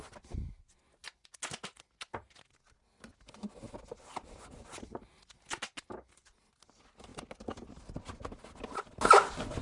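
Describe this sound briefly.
Foil tape being peeled, crinkled and pressed onto a cracked plastic bumper: a string of faint crackles, rustles and ticks.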